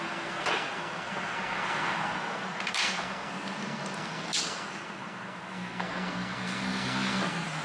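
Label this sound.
handling noise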